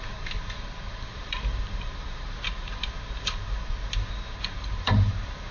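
Ratchet wrench turning valve cover bolts, giving scattered sharp ticks at an uneven pace, with one louder clack about four and a half seconds in.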